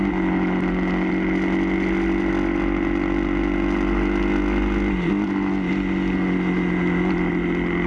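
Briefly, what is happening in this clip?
Suzuki DR-Z400's single-cylinder four-stroke engine pulling under load. Its pitch swells and sags with the throttle through the corners and dips sharply several times as gears change or the throttle is rolled off, over a low rumble of wind on the microphone.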